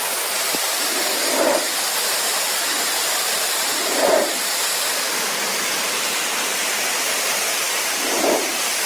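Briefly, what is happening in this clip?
High-pressure water jet from a pressure-washer lance hissing steadily as it blasts dirt off tiles.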